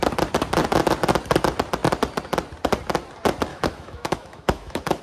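Fireworks going off in a rapid, irregular string of sharp bangs and crackles, several a second.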